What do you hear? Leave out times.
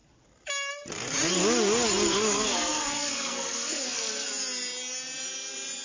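A short horn-like beep.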